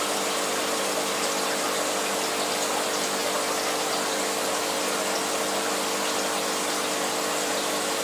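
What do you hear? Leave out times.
Aquarium filter and pump running: a steady rush of moving water with a constant hum underneath.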